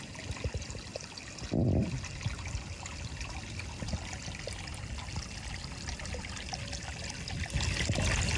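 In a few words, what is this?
water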